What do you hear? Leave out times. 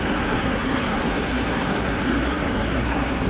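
Massey Ferguson 385 tractor's four-cylinder diesel engine running steadily under load, driving a belt-driven thresher. The engine and the spinning thresher make one continuous, even drone.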